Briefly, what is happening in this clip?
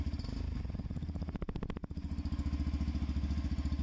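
Yamaha FZ-X's 149 cc single-cylinder, air-cooled engine idling steadily, heard close at the exhaust muffler just after being started.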